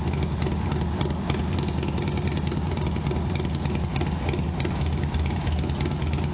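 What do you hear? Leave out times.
Harley-Davidson Low Rider ST's Screaming Eagle 131 V-twin idling steadily on its first start after the stage 4 build, not yet dyno-tuned.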